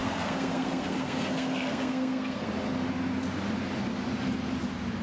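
Steel engine hoist rolled on its casters across a rough concrete driveway with a hanging outboard motor, a steady rattling rumble. Under it runs the steady hum of a bus engine.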